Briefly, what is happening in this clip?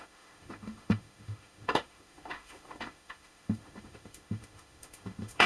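Irregular clicks, taps and soft knocks of hands handling a small figure and a wooden rolling pin on a wooden tabletop while working a slab of modelling dough.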